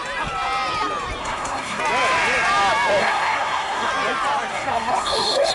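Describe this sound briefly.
Sideline spectators at a football game shouting and cheering through a running play.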